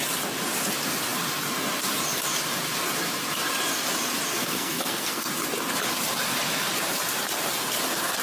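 Wet cement being worked by hand and with a bamboo pole: a faint steady hiss with scattered soft wet clicks and taps, the sharpest one near the end.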